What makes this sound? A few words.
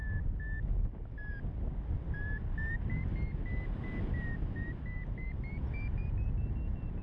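variometer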